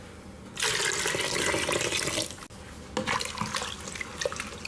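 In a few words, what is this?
pouring liquid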